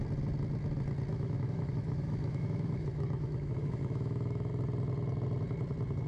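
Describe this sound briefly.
Racing lawnmower engine running at a steady, even speed, close to the microphone.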